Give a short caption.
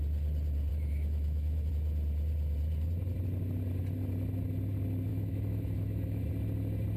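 355 crate V8 of an IMCA sport modified idling loudly, heard from inside the cockpit.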